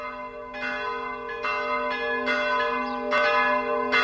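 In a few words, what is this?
bell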